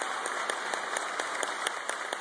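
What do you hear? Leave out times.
Large audience of schoolchildren and adults applauding in a school gymnasium: many hands clapping at once in a dense, steady patter.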